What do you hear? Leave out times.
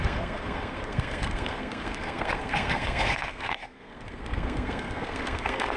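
Mountain bike ridden over a dirt trail, heard from a camera riding along: tyres crunching and the bike rattling under a steady rush of wind on the microphone, with low thumps from bumps.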